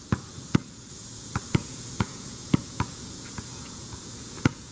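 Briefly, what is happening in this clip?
A basketball bouncing on an outdoor asphalt court, about a dozen single sharp bounces at an uneven pace.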